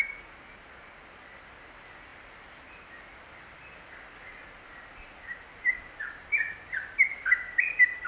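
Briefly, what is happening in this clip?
Caged songbird singing in two bursts of quick, chirpy whistled notes.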